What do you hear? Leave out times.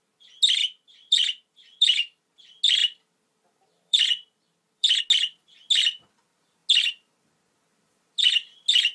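Budgerigars chirping.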